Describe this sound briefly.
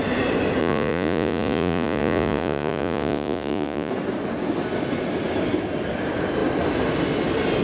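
CSX autorack freight cars rolling past close by at speed: a steady loud rumble and clatter of steel wheels on the rails.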